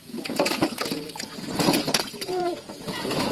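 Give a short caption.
Custard apples tumbling off a metal tray into a metal cooking pot.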